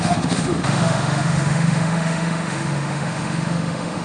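Small two-wheeler engine running at a steady low hum.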